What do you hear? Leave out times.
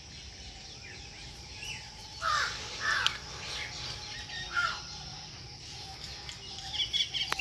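Birds calling outdoors.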